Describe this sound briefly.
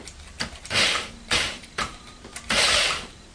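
Power drill run at low speed in a series of short bursts, winding thin steel cable wire around a drill bit as a mandrel to form a small coil spring.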